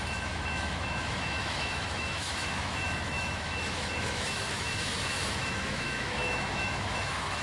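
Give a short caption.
Freight train cars rolling past on the rails: a steady rumble and rattle.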